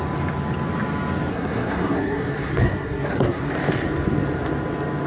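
Two sharp door clunks of a Ford F-150 Lightning pickup about half a second apart, followed by a few lighter clicks, as the cab door is shut and the rear door is unlatched and swung open, over a steady hum.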